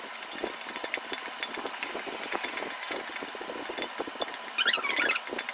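Wooden churner (mathu) twirled fast between the palms in an aluminium pot, beating curd into lassi: a steady rapid clatter of wood knocking and rattling against the metal pot. A brief, louder higher-pitched sound comes about four and a half seconds in.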